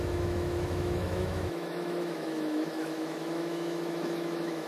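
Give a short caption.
Diesel tractor engines idling, a steady hum with a slightly wavering pitch.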